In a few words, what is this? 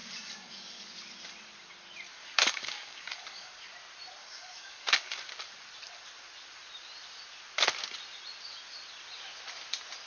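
gourd harvesting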